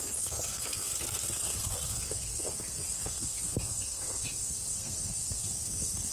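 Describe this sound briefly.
Hand-pushed seeder rolling along a soil furrow sowing carrot seed, its wheels and seed mechanism clicking, with boots stepping in the soil, over a steady high hiss.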